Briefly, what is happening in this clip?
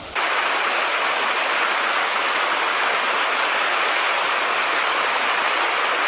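Steady rush of flowing river water with a low rumble beneath.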